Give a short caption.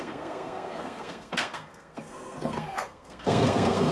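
Battery-powered garden tractor ploughing snow with its front blade.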